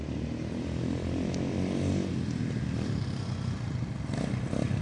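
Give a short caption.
Apollo DB36 250cc four-stroke single-cylinder dirt bike engine revving and pulling away through the gears, its pitch climbing and dropping with each shift.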